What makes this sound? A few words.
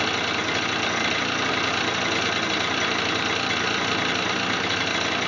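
scooter engine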